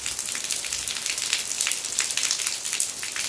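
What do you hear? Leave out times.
Rainwater falling from the tiled eaves of a traditional Korean temple hall in steady rain: a dense, unbroken patter of drops and splashes.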